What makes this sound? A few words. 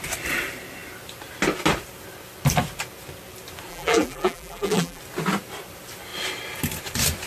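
plastic containers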